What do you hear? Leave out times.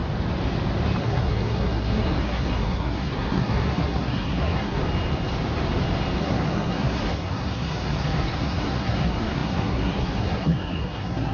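Steady outdoor vehicle and traffic noise, a constant rumble.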